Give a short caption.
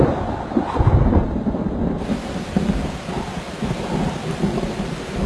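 Thunderstorm.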